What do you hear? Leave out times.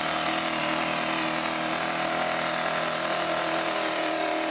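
Turbocharged diesel pickup pulling a weight-transfer sled.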